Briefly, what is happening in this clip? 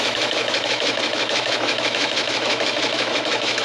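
A steady, fast mechanical clatter, like a sewing machine or small printing press, runs on as a sound bed.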